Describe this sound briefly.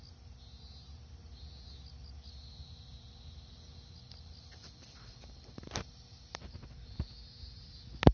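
Field insects, crickets by their sound, chirping in a steady run of pulsed trills.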